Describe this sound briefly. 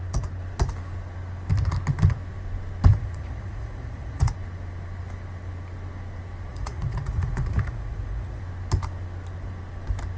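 Computer keyboard typing in irregular bursts of keystrokes, with pauses between them, over a steady low hum.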